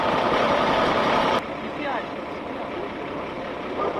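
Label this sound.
truck engine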